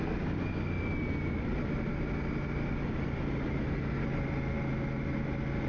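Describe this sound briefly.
Royal Enfield Shotgun 650's parallel-twin engine running while the bike is ridden, its note shifting in pitch a few times as the speed changes, over steady road and wind noise.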